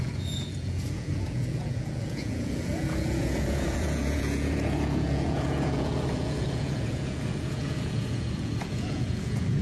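A motor vehicle passing by: its engine sound rises to a peak about four to five seconds in, then fades away.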